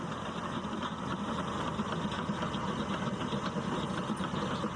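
Caterpillar D6T bulldozer's diesel engine running steadily under load as the crawler pushes a pile of dirt with its blade.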